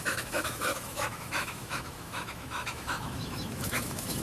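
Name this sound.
dog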